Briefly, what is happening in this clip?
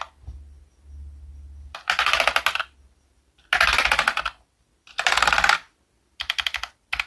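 Philco PKB92 mechanical gaming keyboard with Outemu brown switches being pressed.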